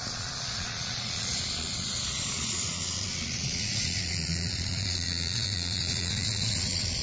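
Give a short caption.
Piston aircraft engines.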